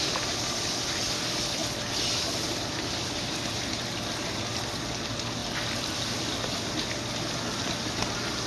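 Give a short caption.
Steady, quiet hiss of water running and spraying from a hose, with a few faint ticks.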